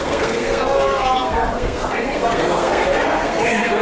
Sofia Market Walk
Walk over the Sofia Market, starting in a hall with playing children, stopping once and again for listening to chats by people meeting each other.
Sofia, Bulgaria, 5 April